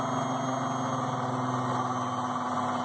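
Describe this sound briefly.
1975 Massey Ferguson 285's four-cylinder diesel engine running steadily after a start.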